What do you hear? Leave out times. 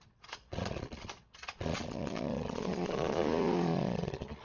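Vintage Echo CS-60S two-stroke chainsaw being pull-started. A few starter pulls click.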